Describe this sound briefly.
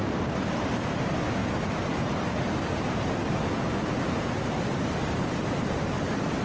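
Gullfoss waterfall and the whitewater rapids of the Hvítá river above it, rushing steadily as one unbroken wall of water noise.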